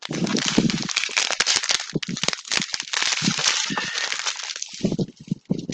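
Small plastic bags of diamond-painting resin drills crinkling as they are handled, with many small clicks through the crinkling.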